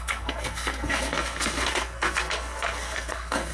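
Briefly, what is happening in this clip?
Paper envelope and trading cards being handled, a run of short crisp rustles, crackles and taps over a steady low hum.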